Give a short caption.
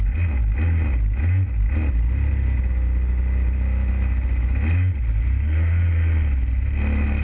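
Racing kart engines heard from onboard.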